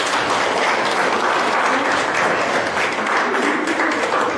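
Audience applauding, many hands clapping together. The applause begins to die down near the end.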